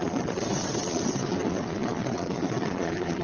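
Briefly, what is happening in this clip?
Steady, loud engine and airflow noise inside the cabin of a small aircraft in flight.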